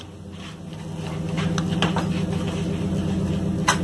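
A steady low motor hum that grows louder over the first couple of seconds, with a few faint clicks and a single sharp crack near the end.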